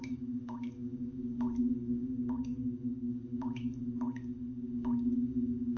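Water dripping at uneven intervals, roughly one drop a second, each a short sharp plink, over a steady low hum.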